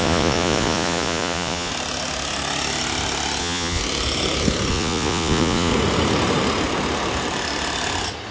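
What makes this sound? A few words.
ocean waves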